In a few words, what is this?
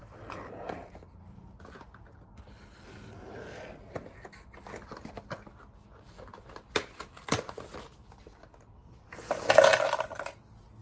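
coffee capsules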